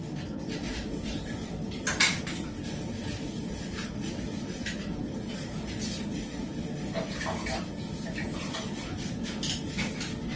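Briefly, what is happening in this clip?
Kitchen utensils and dishes being handled.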